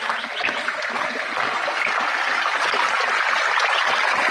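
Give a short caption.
Small stream running over rocks, a steady rushing that grows gradually louder.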